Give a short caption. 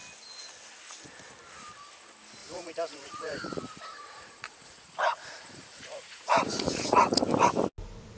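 Short, intermittent calls from a person's voice in open air.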